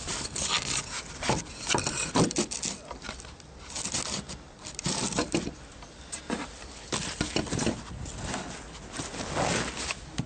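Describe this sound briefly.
Irregular scrapes and crackles of someone moving about over dry leaves on the ground.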